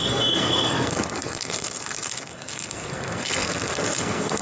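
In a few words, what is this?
rustling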